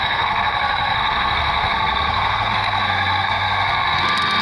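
Motorcycle engines idling at a standstill, with the engine revs rising near the end as a bike starts to pull away.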